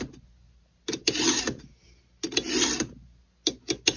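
A chainsaw file in a roller filing guide is pushed across the cutters of a Stihl MS290 chain, sharpening it. There are four rasping strokes about a second and a half apart, each about half a second long, with two short scrapes just before the last.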